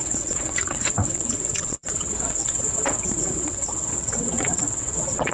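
Night insects trilling steadily at a high pitch, with two sharp knocks, one about a second in and one near the end.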